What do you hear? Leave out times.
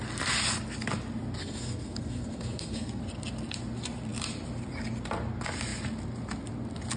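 A yellow padded paper mailer being handled and torn open: crinkling and tearing paper.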